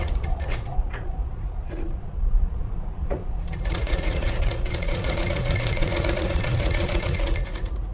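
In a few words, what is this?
sewing machine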